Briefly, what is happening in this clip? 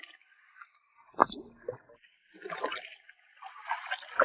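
Shallow tide-pool water splashing and sloshing in irregular bursts as rocks and bricks are turned over by hand, with a few sharp knocks.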